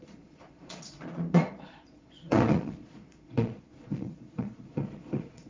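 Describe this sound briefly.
Irregular knocks and clunks of kitchen things being handled while a microwave is wiped down with a cloth, including an electric kettle being lifted and set down on the counter.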